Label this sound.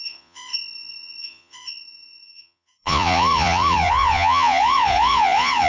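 siren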